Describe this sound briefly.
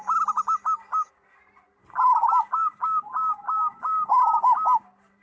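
Zebra dove (perkutut) singing.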